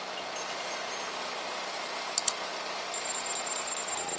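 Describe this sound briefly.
Electric chainsaw and electric string trimmer running together off a Nagano 3.6 kVA petrol generator, its engine running underneath under about 2400 W of load and carrying it without trouble.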